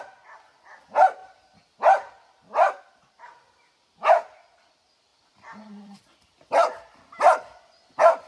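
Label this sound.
dog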